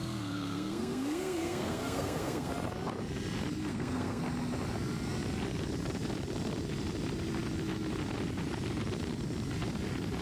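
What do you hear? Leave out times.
Triumph Tiger 1200 Rally Pro's three-cylinder engine running on the move.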